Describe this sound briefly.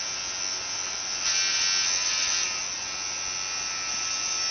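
Tattoo machine buzzing steadily.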